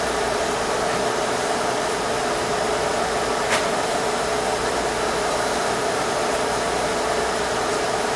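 Steady machine hum with a constant mid-pitched tone and a hiss of air noise, with a single faint click about three and a half seconds in.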